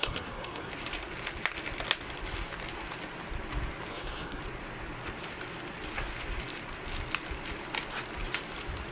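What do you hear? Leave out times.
Plastic bubble-wrap packaging crinkling and rustling as fingers pick at its tape, in scattered small clicks over a steady background.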